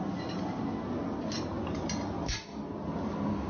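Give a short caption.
A few sharp metal clanks of hot steel, tongs and a punch being handled on a steel anvil.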